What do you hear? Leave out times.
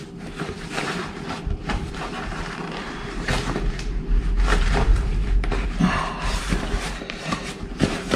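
Fabric rustling with irregular plastic clicks and knocks as buttons on the stroller's fabric are worked through small holes in the Peg Perego YPSI stroller frame.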